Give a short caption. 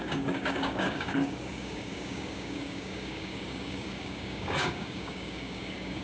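Tracked excavator's diesel engine running steadily while its steel bucket scrapes and knocks against a large rock and loose earth, giving repeated clanks and crunches.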